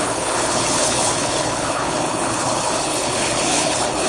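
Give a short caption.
Spray of water from a tap running steadily into a sink of soapy foam while a sponge is squeezed and rubbed in the suds.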